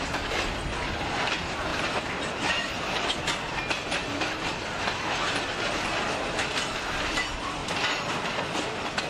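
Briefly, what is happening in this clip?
Freight train of empty and log-loaded bulkhead flatcars rolling past: a steady rumble with rapid clicking and clanking of steel wheels over the rail joints.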